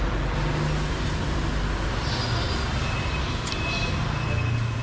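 Steady road-traffic noise, with low vehicle engines droning and swelling as they pass. A thin, steady high tone comes in about three seconds in, and there is a single sharp click near four seconds.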